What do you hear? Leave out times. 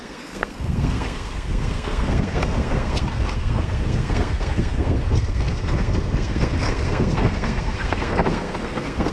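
Wind buffeting the microphone of a mountain bike's camera at speed on an enduro descent, with tyre noise and scattered knocks and rattles from the bike on rough ground.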